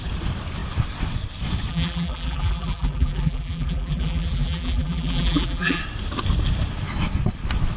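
Wind rumbling on the camera microphone, with a couple of sharp knocks near the end from the camera and bucket being handled.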